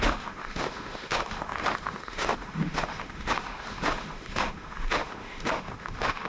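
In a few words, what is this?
footsteps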